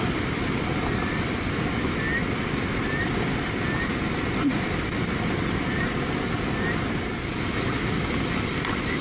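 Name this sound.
camera shutter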